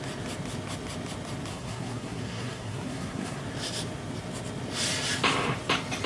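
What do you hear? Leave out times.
Pencil scratching on sketchbook paper in faint short strokes.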